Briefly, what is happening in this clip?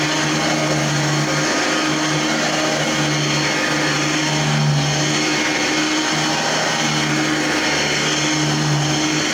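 Singer SST-315 upright vacuum cleaner's 6.2-amp motor running steadily while it is pushed back and forth over carpet, its hum swelling and easing with the strokes.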